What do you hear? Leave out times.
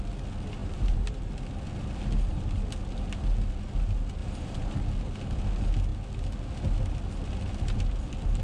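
Car driving on a wet road, heard from inside the cabin: a steady low rumble of engine and tyres with tyre hiss, and scattered light ticks of raindrops hitting the windshield.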